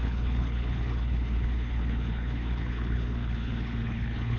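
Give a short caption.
Kioti CK3510 compact tractor's diesel engine running steadily while the front loader works.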